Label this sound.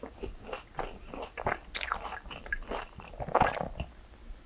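eating churros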